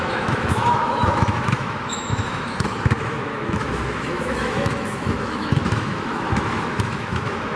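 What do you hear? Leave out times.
Basketball game play on an indoor court: a ball bouncing repeatedly on the floor and sneakers squeaking in short high chirps, with voices in the background.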